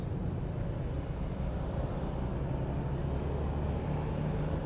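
Motorcycle engine running steadily while riding on the road, with wind and road noise.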